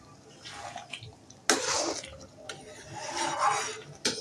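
Steel ladle stirring thick chana dal in a steel pan: wet sloshing strokes in three bursts, the first starting suddenly about two seconds in.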